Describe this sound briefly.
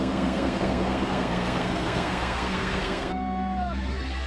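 Off-road vehicle engines revving hard up a dirt hill climb, their pitch repeatedly rising and falling through gear changes.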